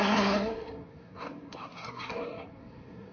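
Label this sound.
milling machine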